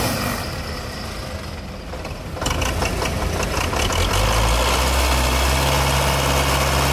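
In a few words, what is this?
tractor engine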